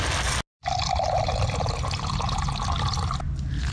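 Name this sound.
pouring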